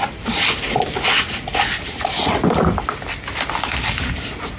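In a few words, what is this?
book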